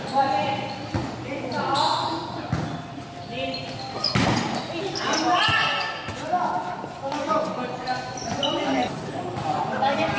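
Volleyball rally: a serve and several sharp hand-on-ball hits, the loudest about halfway through, with players and spectators calling out throughout.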